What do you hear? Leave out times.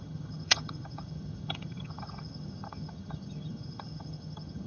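An insect trills steadily at a high pitch.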